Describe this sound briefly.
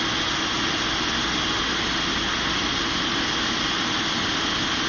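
Steady drone of an airliner's engines and rushing air, heard from inside the aircraft during its descent, with a steady hum and a fainter high whine over it.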